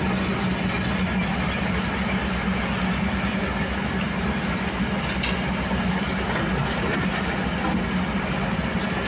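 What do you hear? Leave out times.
Diesel engines of a Komatsu PC200 and a Kobelco hydraulic excavator running steadily while they dig.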